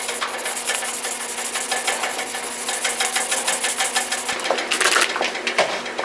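1000-grit sandpaper on a small paint-stick block, rubbed in rapid, even back-and-forth strokes over a clear-coated steel fender to cut down a paint run. The paper is working dry, without water, and loading up. A brief louder noise comes about five seconds in, with quieter scraping after it.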